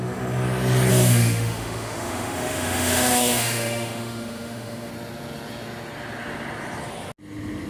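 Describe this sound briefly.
Vehicles passing one after another on a highway, each swelling and fading over a steady traffic rumble, about six passes.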